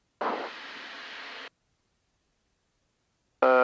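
A burst of static-like hiss over an aircraft headset audio feed, about a second long and cut off sharply, with dead silence around it where the intercom squelch is closed.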